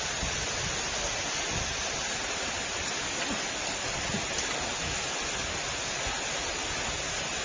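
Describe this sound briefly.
Steady rain falling on water, an even continuous hiss with no change in level.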